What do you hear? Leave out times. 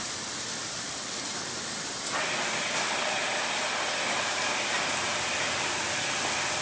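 Automatic car wash tunnel at work on a car: water spraying while spinning cloth wrap brushes and a hanging cloth mitter curtain scrub it, a steady rushing swish.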